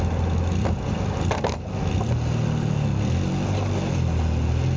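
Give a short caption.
Engine running at a steady low speed while a tow strap pulls a truck.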